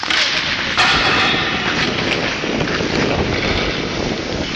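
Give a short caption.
Hockey skate blades scraping and carving on the ice, with repeated sharp clacks of sticks striking pucks and the boards.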